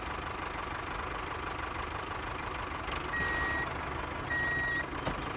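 Tractor engine idling steadily while a reversing alarm beeps three times, about a second apart, starting about halfway through, as the tractor backs up.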